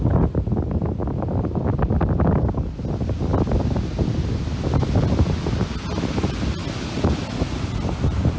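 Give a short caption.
Surf breaking and washing over a shingle beach, with strong wind buffeting the microphone in heavy gusts.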